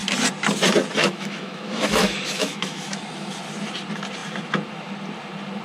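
Handling noise from a balsa RC-plane fuselage being turned over and set down among cardboard and foam: a quick run of light clicks, knocks and rubbing in the first two and a half seconds, then a few scattered ticks.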